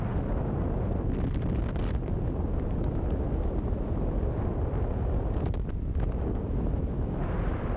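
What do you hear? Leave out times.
Loud, steady rush of freefall wind buffeting the camera microphone.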